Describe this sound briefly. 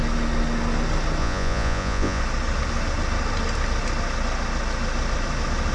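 An engine idling steadily.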